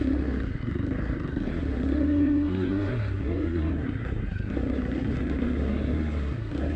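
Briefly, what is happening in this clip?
Dirt bike engine running under way on a rough trail.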